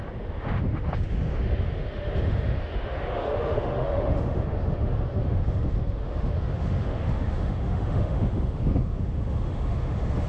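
Steady wind roar on the microphone of a downhill longboarder riding fast, with the rumble of the board's wheels rolling on asphalt.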